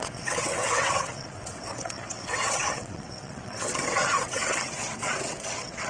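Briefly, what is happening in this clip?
Hand-milking a goat: milk streams squirting into a steel bowl in a run of short, hissing spurts.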